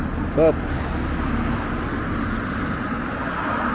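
Steady outdoor street noise with the hum of road traffic.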